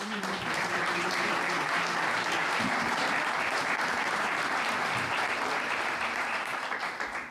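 Audience and dais applauding, a steady round of clapping that dies away near the end.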